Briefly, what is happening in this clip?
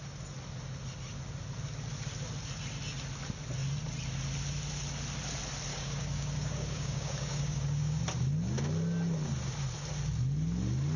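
Jeep Grand Cherokee engine pulling hard through mud, revved up and down in several rising and falling surges.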